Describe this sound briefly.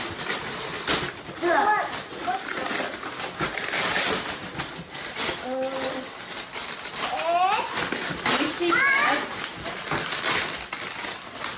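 Wrapping paper crackling and tearing as a present is unwrapped by hand, under scattered children's voices calling out and chattering.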